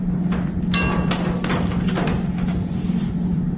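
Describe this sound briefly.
Small objects handled on a table and at a flipchart.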